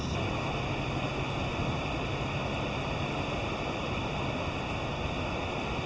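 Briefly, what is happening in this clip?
Steady rushing of a large river's flowing water, an even hiss and rumble without pauses.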